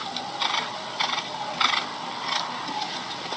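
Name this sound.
horse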